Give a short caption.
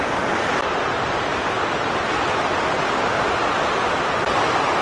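Ocean surf breaking and washing up a sandy beach: a steady rushing noise of waves.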